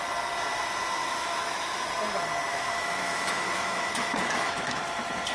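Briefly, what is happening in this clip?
Automatic pancake-sandwiching line running: a steady mechanical whir and hiss with a constant whine.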